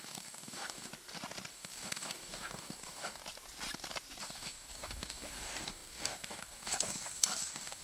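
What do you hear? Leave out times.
A horse walking on snow: an uneven, continuous run of hoofbeats crunching on the snow.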